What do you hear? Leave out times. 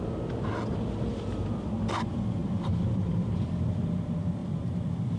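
Car interior noise while driving slowly: a steady low rumble of engine and tyres heard from inside the cabin.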